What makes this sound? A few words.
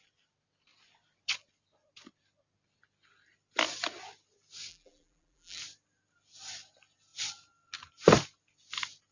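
footsteps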